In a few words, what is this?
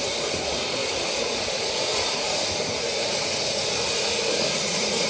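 hiss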